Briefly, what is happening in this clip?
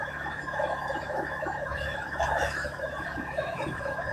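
Wind buffeting the camera microphone during a slow motorbike ride, with the engine's steady low hum underneath.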